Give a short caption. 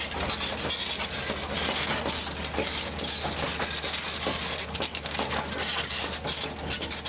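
Volvo EC210B crawler excavator tracking up a loose gravel slope: its steel tracks grinding and crunching over gravel and stones with many small clinks, over the steady hum of its diesel engine.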